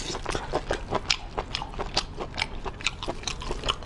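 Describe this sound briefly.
A person biting and chewing braised octopus close to the microphone, with many short clicks and mouth smacks throughout and a few louder bites.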